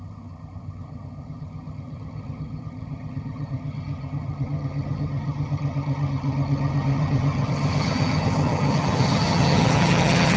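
Class 56 diesel locomotive, Ruston-Paxman V16 engine under power, hauling a railhead treatment train towards the listener: a low, evenly pulsing engine beat grows steadily louder, joined in the last few seconds by the hiss and rumble of wheels on rail as it draws close.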